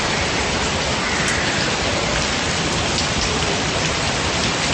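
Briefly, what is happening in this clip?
Heavy rain falling steadily: a dense, even hiss, with a few sharper ticks of single drops.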